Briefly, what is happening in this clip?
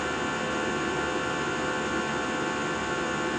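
Steady cabin noise of an airliner in flight: a constant rush of engine and air noise with a fixed, unchanging hum of engine tones, heard from inside the passenger cabin.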